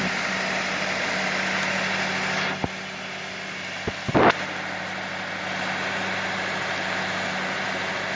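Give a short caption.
Boat travel lift's engine running with a steady low hum as the hoist carries a slung boat.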